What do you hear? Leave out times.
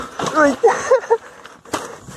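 Short vocal exclamations from the rider over the rattle of a lowered bicycle riding a rough, rocky trail.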